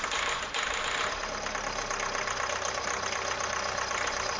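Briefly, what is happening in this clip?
Common-rail diesel engine of a Hyundai Grand Starex running just after being started, its speed rising and falling several times. It is in emergency mode after a cylinder-head job in which the valves struck the pistons and the fuel injectors had seized.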